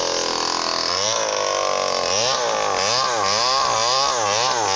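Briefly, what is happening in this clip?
Two-stroke Falcon chainsaw running at high revs while cutting across a felled teak trunk. Its engine note wavers up and down under load in stretches, with steadier, higher-pitched spells in between.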